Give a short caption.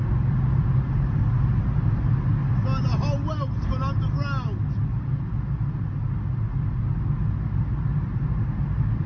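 Steady low rumble of a car driving through a road tunnel, heard from inside the cabin: tyre and engine noise.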